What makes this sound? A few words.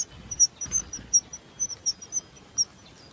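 nestlings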